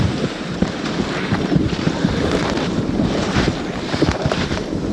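Wind buffeting the microphone, with irregular crunching of footsteps through snow and dry brush.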